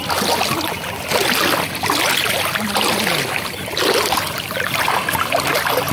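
Floodwater lapping and splashing, coming in uneven swells every second or two.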